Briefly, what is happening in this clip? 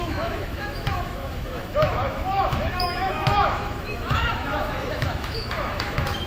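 Basketball bouncing on a hardwood gym floor during play, with brief high sneaker squeaks and shouting voices echoing around the gym.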